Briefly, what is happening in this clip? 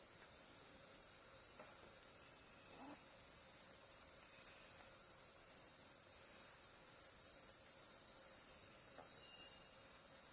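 Dense chorus of night insects: a steady high shrill with a higher, rapidly pulsing chirp above it.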